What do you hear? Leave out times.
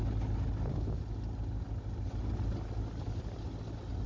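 Sahu soybean threshing machine, driven by the tractor beside it, running steadily as soybean plants are fed in: a constant loud machine and engine drone with a steady low hum.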